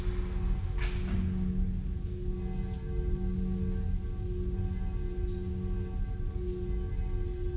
hilden, mittelstrasse, st. johannes kirche
läuten zum abendgebet, zunächst aufgenommen in der kirche dann gang zum ausagng und aussenaufnahme
soundmap nrw:
topographic field recordings, social ambiences